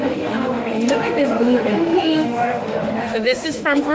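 Several people talking over one another: crowd chatter in a busy room.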